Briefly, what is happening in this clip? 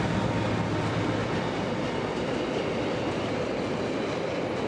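A train passing close by on the line, a loud, steady rolling rumble of wheels on rails.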